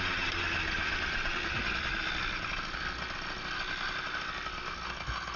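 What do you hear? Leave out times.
Bicycle rolling on asphalt with a steady mechanical ticking, like a freewheel ratchet, over road noise, gradually getting quieter.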